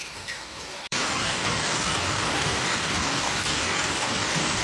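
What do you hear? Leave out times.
Hailstorm: a steady hiss of falling hail and rain with scattered sharp ticks of hailstones striking hard surfaces.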